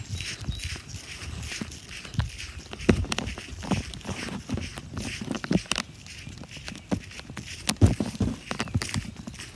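Footsteps through grass and brush while walking, with rustling and irregular clicks and knocks from the handheld phone.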